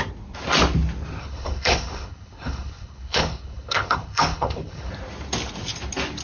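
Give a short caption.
Irregular sharp clicks and knocks from a screwdriver and a Yale night latch being handled on a door, a dozen or so.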